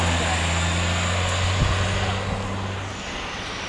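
A motor vehicle's engine running close by, a steady low hum with road noise, which fades away about three seconds in. A single knock sounds a little under two seconds in.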